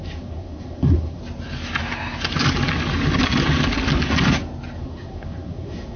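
A single sharp knock a little over half a second in, then a snow shovel scraping and pushing snow across paving for about two and a half seconds, stopping suddenly.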